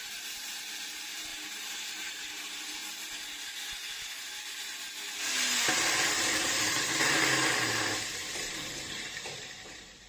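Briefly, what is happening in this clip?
Bench grinder running steadily while a plastic gear-shift mechanism part is pressed against its wheel, grinding material away, after a few light handling clicks.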